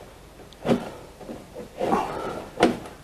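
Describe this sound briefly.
Plastic coolant tank for a CNC spindle being opened and handled.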